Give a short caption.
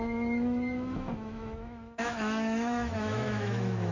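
Rally car engines, a Mk2 Ford Escort among them, revving hard and accelerating, the pitch climbing and dropping again as they change up through the gears.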